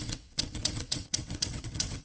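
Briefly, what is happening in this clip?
Manual typewriter typing.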